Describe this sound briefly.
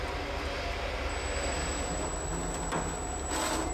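Cordless drill driving a #8 stainless steel sheet-metal screw through aluminum mesh into a truck fender's wheel arch.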